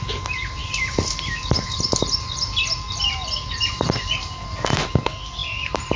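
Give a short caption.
Small birds chirping and twittering.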